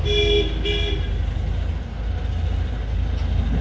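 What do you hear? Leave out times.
Diesel engines of a Swaraj 735 FE tractor stuck in mud and an ACE 12XW hydra crane, running with a steady low rumble.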